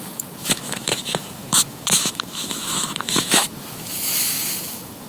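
Handling noise from the camera as it is moved: a string of irregular sharp clicks and cracks, the loudest about one and a half seconds in, followed by a soft hiss that fades out about four and a half seconds in.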